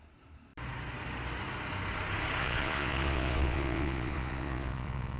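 A motor vehicle driving past on the street, its engine and road noise starting suddenly about half a second in, swelling, then fading away.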